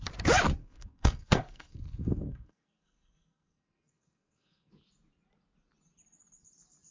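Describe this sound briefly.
Gear being packed up: zips pulled on canvas and rooftop bags.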